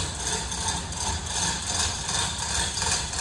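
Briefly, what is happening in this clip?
Pneumatic air hammer with a chisel bit rattling against the sheet metal of a pickup bed side.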